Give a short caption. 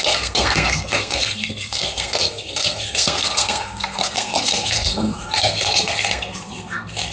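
Wire whisk scraping and clinking rapidly against a stainless steel bowl as butter is beaten in it.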